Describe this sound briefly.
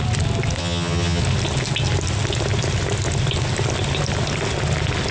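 Breaded cheese sticks deep-frying in hot oil in a wok: a steady sizzle with sharp crackles and pops that grow denser and louder as the pieces cook.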